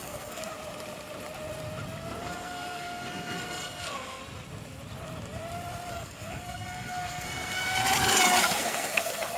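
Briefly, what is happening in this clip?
Radio-controlled speedboat's motor running at speed with a steady high whine that wavers with the throttle.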